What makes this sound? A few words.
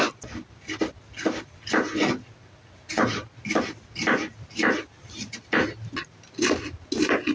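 knife chopping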